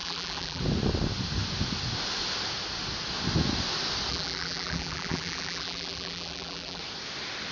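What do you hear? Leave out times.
Hurricane wind and rain: a loud, steady rushing noise.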